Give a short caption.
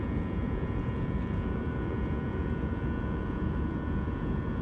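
Airbus A320 jet engines at takeoff thrust, heard from a cabin seat over the wing during the takeoff roll.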